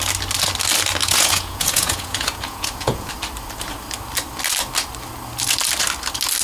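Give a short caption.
Foil wrappers of Panini Donruss basketball card packs crinkling and tearing as packs are ripped open, in irregular bursts of sharp crackles.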